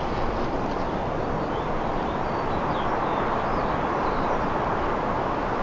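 Steady wind noise in woodland, with a small bird chirping a few short, high notes partway through.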